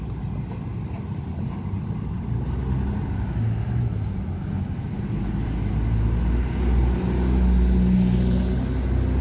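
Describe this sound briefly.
Street traffic: a steady engine rumble from vehicles on the road.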